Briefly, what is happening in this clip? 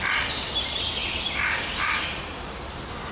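Wild songbirds singing.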